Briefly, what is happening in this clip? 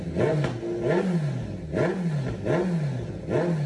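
Kawasaki Z900's inline-four engine revved through an aftermarket exhaust in quick throttle blips, about ten in a row, each rising in pitch and dropping straight back.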